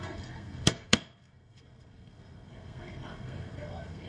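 Two sharp clicks about a quarter second apart, about a second in, then a low steady hum.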